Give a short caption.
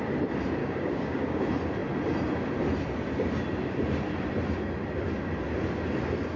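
Freight cars of a manifest train rolling past at steady speed: a loud, steady rumble of steel wheels on rail.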